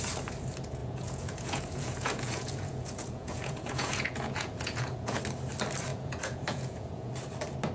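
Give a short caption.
A cardboard box being opened and unpacked by hand, with plastic-bagged parts and paper rustling, crinkling and clicking.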